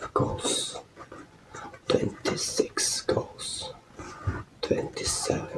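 Soft whispered speech close to the microphone: a man counting goals in a whisper, with a hissing 's' every second or so.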